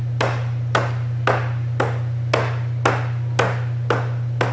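Rubber mallet striking a cedar log arm section, driving its mortises onto the swing's tenons: a steady run of blows, about two a second, with a steady low hum underneath.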